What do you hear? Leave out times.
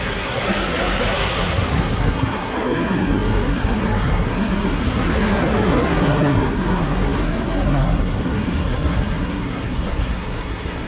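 Street traffic: cars passing one after another, each swelling and fading, over a steady low rumble.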